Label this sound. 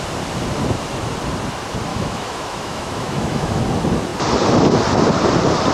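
wind noise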